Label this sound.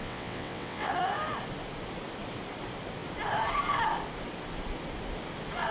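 waterfall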